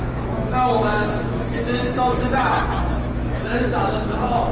中正區幸福里, Taipei City - Walking through the site in protest
Walking through the site in protest, People and students occupied the Legislature
Binaural recordings
Taipei City, Taiwan, 19 March 2014, ~22:00